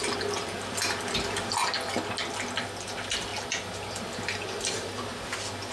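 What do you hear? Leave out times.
A dog lapping water from a plastic bowl.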